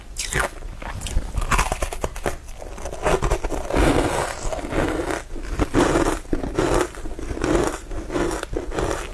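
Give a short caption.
Close-miked crunching and biting of a frozen treat coated in green powder, with dense, irregular crunches and crackles as the treat is pressed into the powder and bitten and chewed.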